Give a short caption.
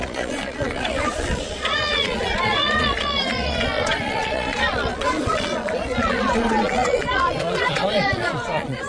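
Crowd of children and adults shouting and chattering all at once, many voices overlapping with no single speaker standing out.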